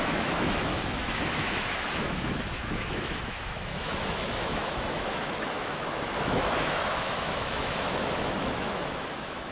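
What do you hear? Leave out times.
Small waves breaking and washing up over a rocky beach close by, the wash swelling and ebbing in surges.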